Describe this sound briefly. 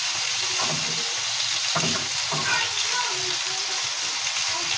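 Hot oil sizzling steadily in two frying pans, chips in one and pale pieces of food in the other, with a few light clicks.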